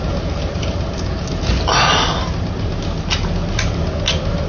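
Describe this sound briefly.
Close-up eating of spicy canned sea snails.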